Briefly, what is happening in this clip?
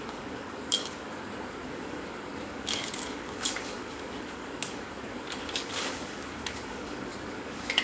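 Plastic camera body and its small parts clicking and clattering as they are handled and pulled apart by hand: scattered sharp clicks.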